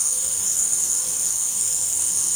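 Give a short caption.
Steady, high-pitched drone of an insect chorus with a few faint chirps.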